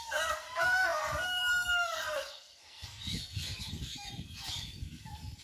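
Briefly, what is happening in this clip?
Ringneck parakeets calling.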